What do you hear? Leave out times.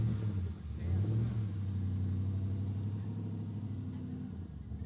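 Shelby Cobra replica's V8 engine starting and being revved repeatedly, the pitch climbing and falling with each blip of the throttle.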